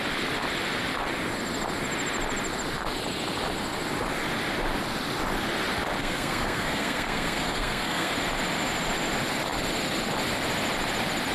金崙溪, Liqiu, Jinfeng Township - Stream sound
Stream sound, Bird cry